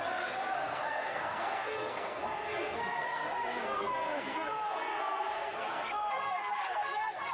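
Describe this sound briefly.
Basketball shoes squeaking on a hardwood gym floor in a run of short squeals, over steady crowd chatter.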